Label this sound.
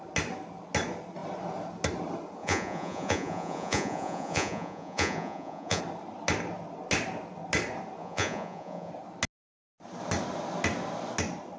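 hammer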